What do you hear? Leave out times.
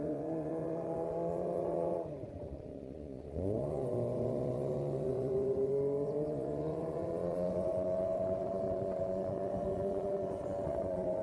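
Sport motorcycle with a Yakuza aftermarket exhaust ridden along at moderate speed, its exhaust note rising and falling with the throttle.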